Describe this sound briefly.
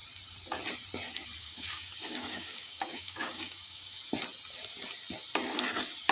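Wooden spatula stirring and scraping frying onion, garlic and ginger around a hot, oiled kadhai in irregular strokes, over a steady sizzle of the oil.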